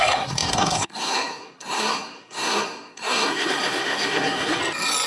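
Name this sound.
file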